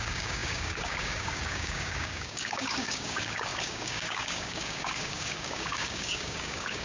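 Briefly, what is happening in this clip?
Steady outdoor hiss.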